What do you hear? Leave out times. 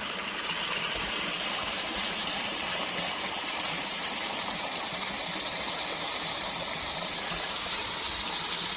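Stream water pouring over a low stone-and-concrete weir spillway, a steady rushing splash at close range.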